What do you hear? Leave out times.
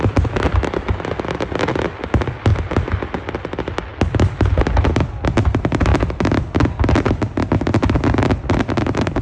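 Aerial fireworks bursting in rapid, overlapping succession.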